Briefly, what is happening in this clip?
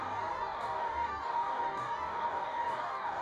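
Airbrush spraying on compressed air.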